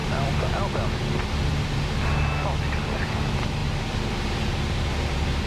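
Piper PA-28's piston engine and propeller droning steadily in cruise, heard from inside the cockpit, with no change in power.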